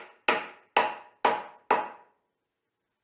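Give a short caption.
Hammer striking a wooden dowel set in a hole in a cedar tabletop.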